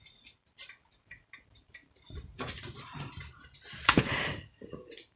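Small dog's claws ticking faintly on a hardwood floor as it walks, with louder rustling and a sharp knock a little before the end.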